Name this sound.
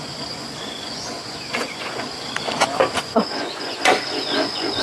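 insects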